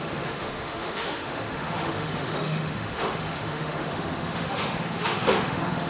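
Steady shop room noise, a constant hum and rush with a thin high whine over it, and a brief rustle about five seconds in.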